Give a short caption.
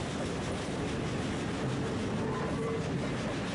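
Baldwin 2-8-0 Consolidation steam locomotive No. 734 working hard as it approaches and passes.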